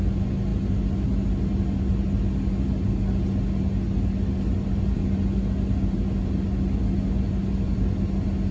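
Steady road noise inside a moving vehicle: engine and tyres drone with a constant low hum.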